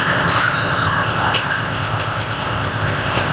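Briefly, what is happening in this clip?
Diesel train running slowly, a steady low engine hum with wheel and running noise, heard from an open coach window.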